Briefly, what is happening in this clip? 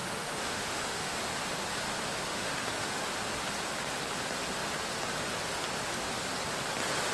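Heavy rain falling: a steady hiss with scattered sharp ticks.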